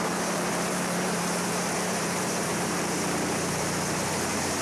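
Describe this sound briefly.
Cummins 350 kW standby diesel generator set running at a steady governed speed, loud and unchanging. Its engine is an NTTA855 turbocharged inline-six diesel.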